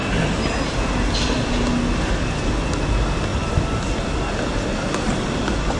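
Steady low rumble of a large airport terminal concourse, with faint distant voices and a few brief light clicks.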